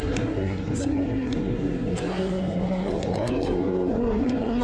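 Motor traffic on the bridge: the steady hum of vehicle engines passing, slowly shifting in pitch, with a few light clicks scattered through it.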